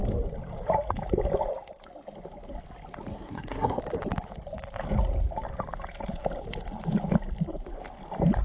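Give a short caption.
Water gurgling and sloshing as heard from an underwater camera while swimmers kick past, in irregular muffled surges with scattered small knocks.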